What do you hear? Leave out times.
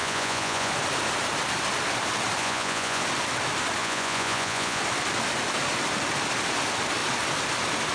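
Waterfall and river water rushing steadily, an even unbroken hiss.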